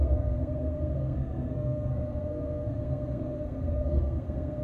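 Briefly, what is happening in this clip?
Steady running noise in the cab of an electric locomotive running light along the track.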